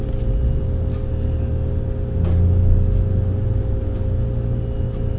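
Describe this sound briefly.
Steady low electrical hum of room tone, with a few faint clicks and taps from hands handling a small diecast car and an acrylic paint marker.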